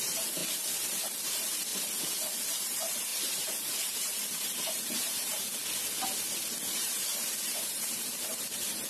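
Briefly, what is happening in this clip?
Diced chicken sizzling in hot oil in a nonstick wok as it is stir-fried, a steady hiss with a slotted spatula scraping and tapping against the pan now and then.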